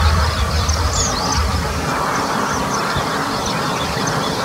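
Outdoor ambience with faint, high, short chirps of small birds scattered throughout, over a steady hiss. A low rumble drops away about two seconds in and comes back near the end.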